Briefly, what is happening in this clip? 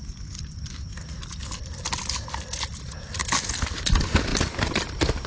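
Irregular crunching and clicking handling noise from a fish being unhooked and gear being handled: footsteps in grass, rustling, and clicks of metal tools.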